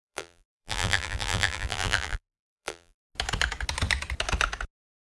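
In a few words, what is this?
keyboard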